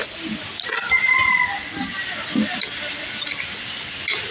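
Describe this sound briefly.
Close-up eating sounds: scattered wet mouth clicks and smacks of a man chewing rice eaten by hand.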